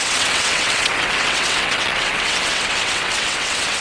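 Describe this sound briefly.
Steady rushing hiss of wind and tyre noise from a car driving along a paved road, picked up by a phone held at the open window.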